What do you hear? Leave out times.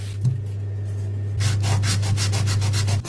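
Hand file scraping wood that is set in a metal frame, filing it flush.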